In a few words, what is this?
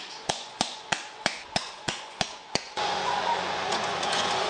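baking tray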